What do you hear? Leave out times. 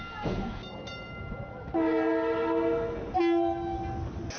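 Diesel locomotive air horns sounding a series of blasts, each a chord of several steady notes, with the horns changing abruptly from one blast to the next.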